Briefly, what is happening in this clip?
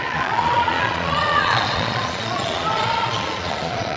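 Live indoor basketball game: a basketball being dribbled on a hardwood court with sharp bounces, under steady overlapping crowd chatter and shouts from spectators, all echoing in a large gym.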